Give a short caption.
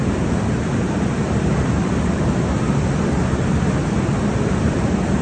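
Steady rush of water pouring down the flume of a raft water ride's drop, churning white water with no let-up.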